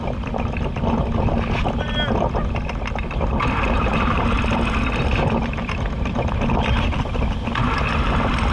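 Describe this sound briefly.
Wind rushing past the cockpit of a Cumulus motorglider gliding with its engine shut off, with scattered light ticks and rattles.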